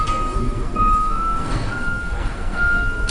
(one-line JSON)
{"title": "paris, la ferme du buisson, big stage", "description": "piano tuning on the big stage of the la ferme du buisson\ninternational cityscapes - social ambiences and topographic field recordings", "latitude": "48.84", "longitude": "2.62", "altitude": "90", "timezone": "Europe/Berlin"}